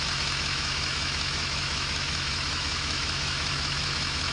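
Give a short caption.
GMC pickup's turbo-diesel engine firing up.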